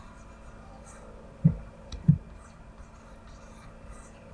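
Stylus scratching in short strokes on a drawing tablet while painting. Two dull thumps a little over half a second apart about midway are the loudest sounds, with a small click between them.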